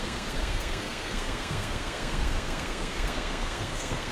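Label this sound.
ambient noise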